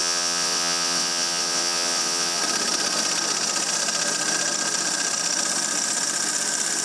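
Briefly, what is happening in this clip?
A small engine running steadily.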